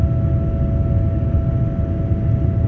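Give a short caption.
Cabin noise inside a Boeing 787-9 during its climb after takeoff: the steady low rumble of its GEnx-1B turbofan engines and airflow, heard from a seat beside the engine, with a steady whining tone over it.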